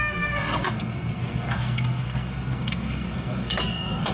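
A few sharp, scattered metal clicks of a wrench working the water-pump pulley bolts on a diesel engine. The falling end of a rooster's crow fades out during the first second.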